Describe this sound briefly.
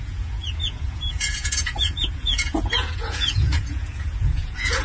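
Newly hatched chick peeping faintly: a steady string of short, high cheeps, often in quick pairs.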